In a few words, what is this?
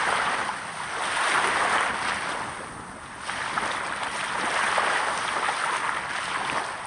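waves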